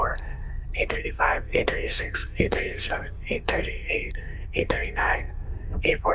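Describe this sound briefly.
A man whispering numbers one after another, counting aloud through the eight hundreds.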